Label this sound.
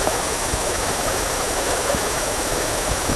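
wind noise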